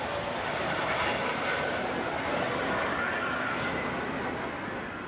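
Class 52 steam locomotive working past with a train of covered goods wagons: a loud, steady rush of locomotive and wheel-on-rail noise, easing slightly near the end.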